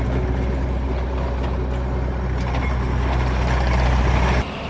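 Massey Ferguson 240 tractor's three-cylinder diesel engine running steadily as the tractor drives off. About four and a half seconds in, the sound changes abruptly to a quieter, different engine note.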